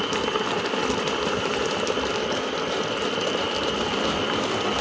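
A pot of soup bubbling at the boil with a steady soft crackle as chopped pumpkin leaves are tipped into it.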